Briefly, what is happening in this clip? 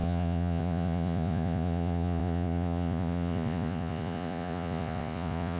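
Light helicopter running on the pad with its engine and main rotor turning, a steady low engine drone under the rotor.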